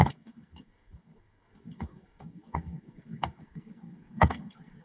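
Computer mouse clicking: a few sharp clicks, the loudest about a quarter second in and another near four and a half seconds, with fainter ticks between.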